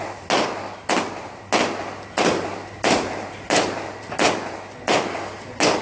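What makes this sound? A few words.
battle rope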